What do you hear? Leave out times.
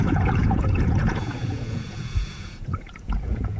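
A diver's breathing heard underwater.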